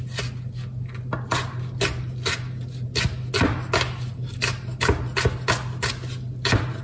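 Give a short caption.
Knife chopping cucumber on a wooden cutting board.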